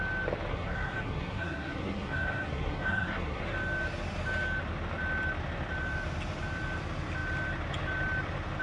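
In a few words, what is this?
backup alarm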